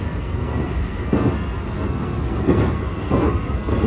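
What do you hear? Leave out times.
Keikyu 1000 series commuter train with Toshiba PMSM traction motors running, heard from inside the passenger car: a steady rumble of wheels on rails with repeated clacks from the track.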